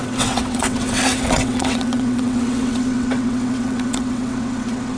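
A few clicks and light knocks as a small wiring connector is handled and plugged back onto the DVD circuit board inside an opened LCD TV/DVD combo. The loudest comes about one and a half seconds in, then only a steady low hum remains.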